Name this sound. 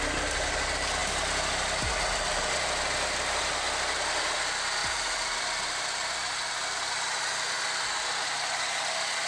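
car engine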